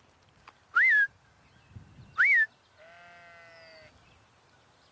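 A shepherd's herding whistle sounding three short, sharp notes, each sliding quickly up and then dropping: a command to a Border Collie to swing around the flock counterclockwise. About three seconds in, a sheep bleats once, fainter.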